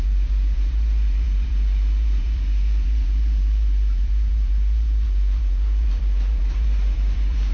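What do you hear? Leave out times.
Freight train of coal wagons rolling past.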